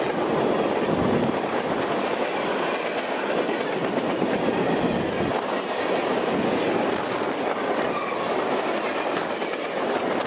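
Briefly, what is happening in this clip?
Freight train's covered hoppers and tank cars rolling past at close range: a steady rattle and rumble of steel wheels on rail, with a clickety-clack of wheels over rail joints.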